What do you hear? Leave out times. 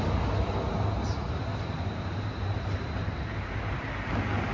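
Street traffic with a streetcar tram running past on its rails: a steady low rumble of wheels and cars.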